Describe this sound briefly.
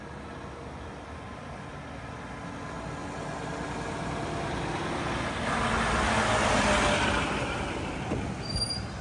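Mack MRU garbage truck with a Heil PowerTrak rear-loader body driving up the street toward the listener.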